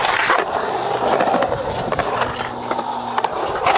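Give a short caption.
Skateboard wheels rolling and carving around a concrete bowl: a continuous rolling rumble that swells and fades as the rider moves through the transitions, with a few sharp clacks of the board.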